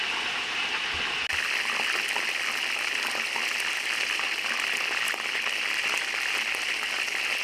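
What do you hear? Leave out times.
Chicken pieces deep-frying in oil in a large pot.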